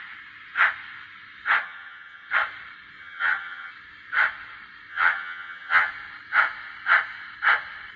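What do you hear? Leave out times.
Sound-fitted N gauge model of a Stanier 8F steam locomotive, its speaker playing exhaust chuffs as it pulls away.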